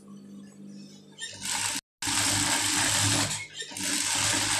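Industrial sewing machine stitching fabric in runs: it starts about one and a half seconds in, stops briefly just before the middle of the run, then sews on steadily.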